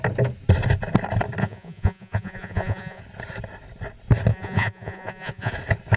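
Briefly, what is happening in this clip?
Handling noise from a GoPro camera in its housing as it is gripped and moved by hand.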